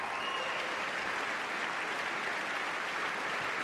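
A large seated audience applauding steadily: many hands clapping at once in a big hall.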